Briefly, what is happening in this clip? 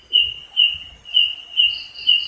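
Night-time animal calls.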